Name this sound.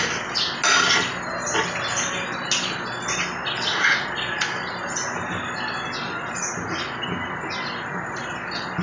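cutlery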